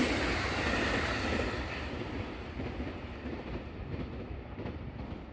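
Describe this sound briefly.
JR Kyushu 811 series electric train passing at speed.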